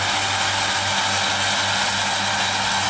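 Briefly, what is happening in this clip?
New Holland farm tractor running steadily while it mows grass with front- and rear-mounted disc mowers: a steady low engine drone with a broad hiss over it.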